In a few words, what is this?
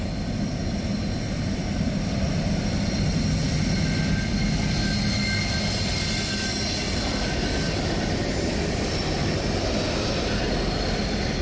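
freight train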